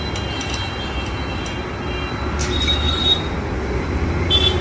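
Steady rumble of road traffic, with a few short high squeals and sharp clicks standing out about halfway through and again near the end.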